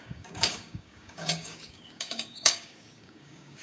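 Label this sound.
kitchenware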